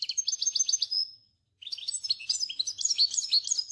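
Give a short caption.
Caged goldfinch singing.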